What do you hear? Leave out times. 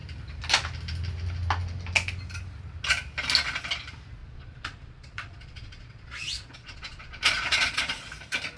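Badminton racket being strung on a stringing machine: the string is pulled through the frame in several short hissing swishes, between sharp metallic clicks from the machine's clamps and tensioner as each string is tensioned one at a time.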